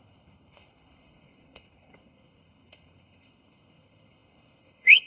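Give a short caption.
Six short, sharp whistle notes, each sliding quickly upward in pitch.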